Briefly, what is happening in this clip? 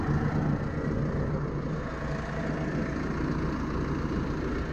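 Steyr Profi 4110 CVT tractor's four-cylinder diesel engine idling steadily while the tractor stands in park.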